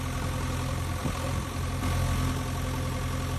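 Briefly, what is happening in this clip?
A few faint bird chirps.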